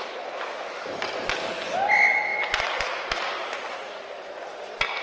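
Youth ice hockey play at the net: a steady wash of skates scraping the ice, with several sharp clacks of sticks and puck striking, a cluster of them around the middle. A brief shout about one and a half seconds in.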